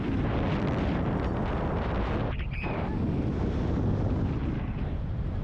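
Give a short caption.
Steady loud rush of wind buffeting a helmet-mounted action camera's microphone, mixed with a downhill mountain bike's tyres rumbling and rattling over a dirt and gravel track at speed.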